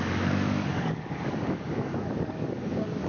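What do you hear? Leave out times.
Motorcycle engine and exhaust running steadily while the bike is ridden, mixed with wind and road noise on a helmet-mounted microphone.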